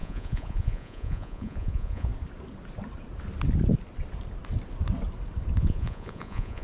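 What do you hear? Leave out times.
Wind buffeting the microphone and water slapping against the hull of a small dinghy, in uneven gusts and knocks, with a few light sharp clicks here and there.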